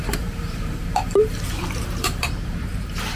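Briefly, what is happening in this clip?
Metal spoon clinking and scraping against an enamel mug as Thai coffee is stirred.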